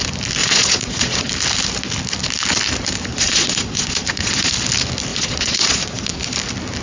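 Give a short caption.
Blue foam-bead slime being pulled out of a plastic container and worked by hand, with a dense, irregular crackling and crunching from the beads.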